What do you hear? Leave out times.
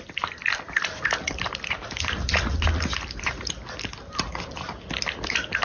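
A month-old puppy lapping milk from a small steel bowl.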